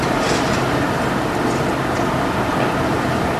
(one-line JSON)
{"title": "Midday Bells - Earl Street South, Dublin", "date": "2011-07-18 12:00:00", "description": "Church Bells, Traffic, Seagulls, Sirens, Street, Wind.", "latitude": "53.34", "longitude": "-6.28", "altitude": "20", "timezone": "Europe/Dublin"}